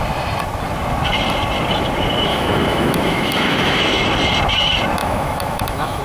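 Wind rushing over the camera microphone in flight under a tandem paraglider. Through the middle a high steady whistling tone rises and grows louder, then stops, and a few sharp clicks follow near the end.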